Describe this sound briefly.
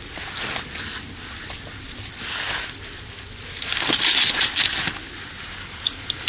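Steel snow chain being handled and fitted around a car tyre in snow.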